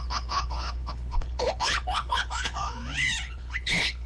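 A person laughing in rapid, repeated bursts, with a louder burst near the end.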